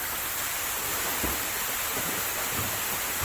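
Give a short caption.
A person swimming in a pool.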